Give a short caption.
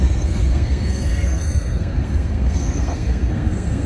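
Covered hopper cars of a freight train rolling past at close range: a steady heavy rumble, with short high-pitched wheel squeals coming at irregular moments.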